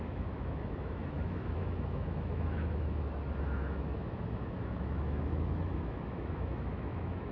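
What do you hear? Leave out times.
Steady rushing roar of the American Falls at Niagara, a loud unbroken wash of falling water with a deep low rumble.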